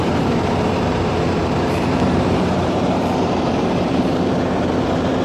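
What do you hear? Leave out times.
Small high-wing plane's engine and propeller running steadily at climb power, heard loud from inside the cabin.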